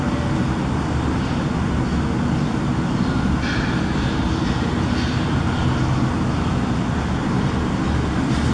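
Steady low background rumble, with a few faint, brief higher sounds about three and a half seconds in and again near the end.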